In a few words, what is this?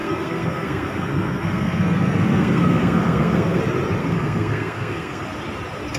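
vehicle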